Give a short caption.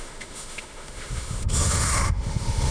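A person slurping cup ramen noodles.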